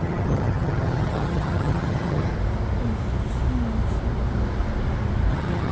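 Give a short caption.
Steady city road-traffic noise, a constant rumble with most of its weight low down and no distinct single events.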